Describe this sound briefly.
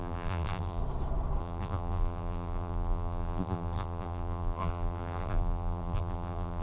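Car engine idling steadily, heard from inside the stationary car's cabin as a low even hum, with scattered light clicks and ticks.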